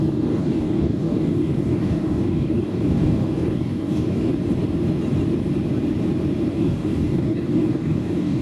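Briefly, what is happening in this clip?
Steady cabin drone of a Ryanair Boeing 737 in flight shortly after takeoff: jet engine and airflow noise heard from inside the cabin. It is loud and deep, and it holds unchanged throughout.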